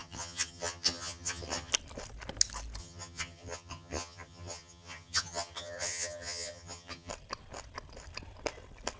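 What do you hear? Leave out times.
A person chewing and crunching hand-fed mouthfuls of rice and fried vegetables, with many small wet mouth clicks.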